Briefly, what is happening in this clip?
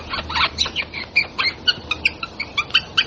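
Australian king parrot calling.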